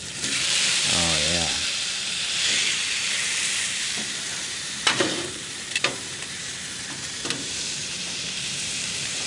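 Thick bison tomahawk steak sizzling loudly as it starts to sear on a griddle plate oiled with camelina oil and heated to about 560 degrees. There are a few sharp clicks about halfway through.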